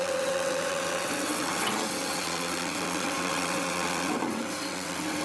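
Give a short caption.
Komatsu PC200 hydraulic excavator working: its six-cylinder diesel engine runs steadily under load while the hydraulics whine, rising and falling as the boom and bucket move, with a few knocks as the bucket digs.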